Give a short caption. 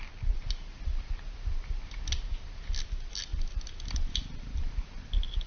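Hand tools and metal parts being worked on a motorcycle's cylinder head.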